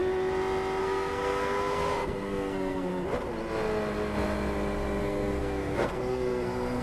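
In-car sound of a Holden Torana V8 touring car at racing speed, the engine held at high revs. The note breaks briefly three times, about one and a half, two and a half and five and a half seconds in.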